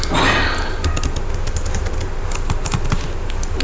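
Typing on a computer keyboard: a quick, uneven run of key clicks over a steady low hum.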